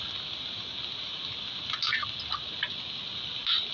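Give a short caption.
Eggs frying in oil in a pan: a steady high sizzle with scattered small pops.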